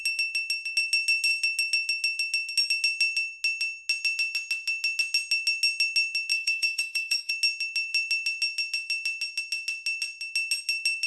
Sound effects > Other
Glass applause 38
XY, wine-glass, solo-crowd, Tascam, clinging, FR-AV2, NT5, single, indoor, glass, individual, Rode, cling, applause, person, stemware